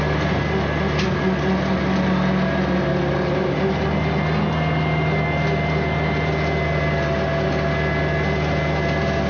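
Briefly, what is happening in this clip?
Kubota compact tractor's diesel engine running steadily at working speed, driving a rotary brush cutter, with a steady high whine on top of the engine note.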